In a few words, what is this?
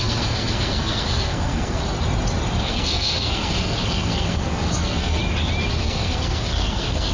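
birds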